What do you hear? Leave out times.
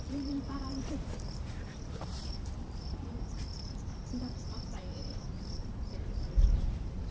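A cricket chirping over and over in a high, even rhythm.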